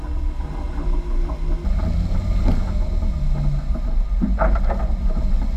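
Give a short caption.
Jeep driving over a dirt off-road course, heard from a camera mounted low on the outside near the front wheel.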